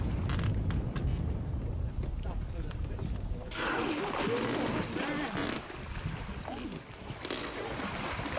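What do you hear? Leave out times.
Wind buffeting the microphone and sea water moving against a small boat's hull, under faint, indistinct voices. Three louder rushes of noise come through.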